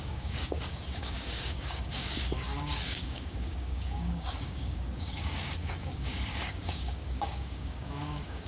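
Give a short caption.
Carbon fiber wick strip and small tin cans rubbing and scraping in the hands as the wrapped can is worked into a cat food can, with short scratchy hisses.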